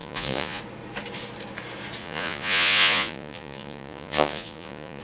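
Cardboard packaging scraping and rustling as packing pieces are pulled out of a furniture box, with a longer scrape about two and a half seconds in and a few light knocks.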